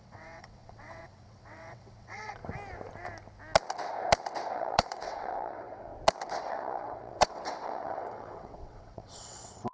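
Repeated runs of duck-like quacking, then a volley of about five shotgun shots over a few seconds as the hunters open fire on ducks on the water. A steady beep sounds briefly near the end.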